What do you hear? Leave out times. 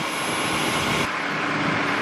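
Field sound of heavy military vehicles and equipment running steadily, with faint, indistinct voices. The sound changes abruptly several times, where shots are cut together.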